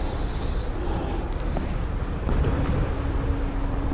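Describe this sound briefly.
Small songbirds chirping and trilling in quick, high-pitched bursts, over a faint steady hum.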